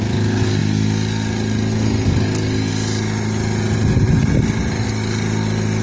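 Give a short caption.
Engine aboard a fishing boat running steadily: an even, low hum with overtones.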